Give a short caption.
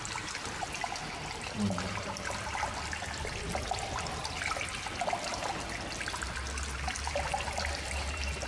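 Water trickling steadily in the small spring of a replica Lourdes grotto.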